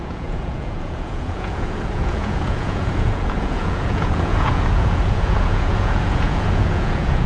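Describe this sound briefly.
A vehicle driving along a paved road.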